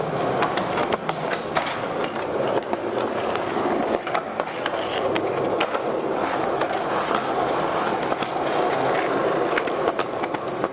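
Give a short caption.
Skateboard wheels rolling on concrete, with repeated sharp clacks of the board popping and landing.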